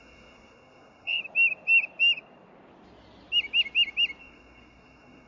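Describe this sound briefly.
Tufted titmouse singing.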